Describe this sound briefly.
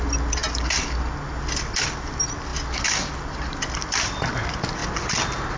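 A hand digging tool striking and scraping rapidly into earth and buried debris in a bottle-dump pit.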